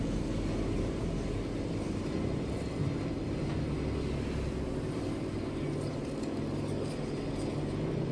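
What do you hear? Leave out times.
Metal lathe running steadily, its motor and gearing humming as it turns a steel pipe against the cutting tool.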